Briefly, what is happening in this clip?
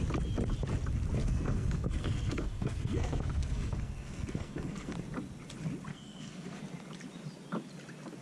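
Wind buffeting the microphone over water sounds around a kayak, with a few sharp clicks and knocks.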